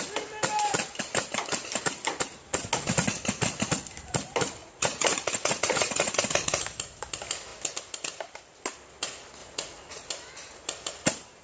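Paintball markers firing strings of rapid pops, several a second, densest in the middle and thinning to scattered single shots near the end.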